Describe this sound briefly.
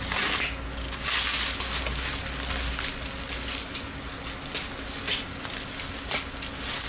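Plastic shipping wrap on a parcel rustling and crinkling as it is opened.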